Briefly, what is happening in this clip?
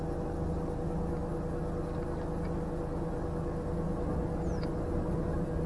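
A river cruiser's inboard engine running steadily at slow cruising speed, a low rumble with a steady hum.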